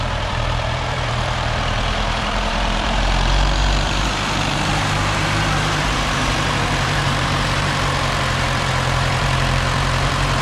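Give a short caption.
Diesel engine of farm machinery running steadily at low revs.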